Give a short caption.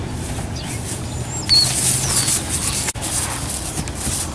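Buckskin mare and her week-old filly moving about on grass, their hooves making soft steps.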